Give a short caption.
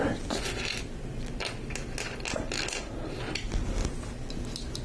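Small plastic Lego pieces clicking and tapping against each other as they are handled and pressed together, many short irregular clicks.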